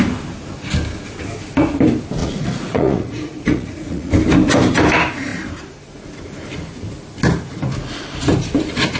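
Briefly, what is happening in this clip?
Plywood parts clacking and scraping against each other as tabs are pushed into slots and pieces are knocked together and set down on a wooden table: irregular wooden knocks with a few longer rubbing scrapes.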